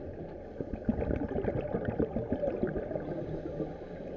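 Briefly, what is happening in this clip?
Scuba divers' exhaled breath bubbling out of their regulators, heard underwater.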